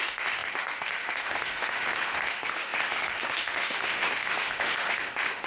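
Audience applauding: many hands clapping in a steady, dense round.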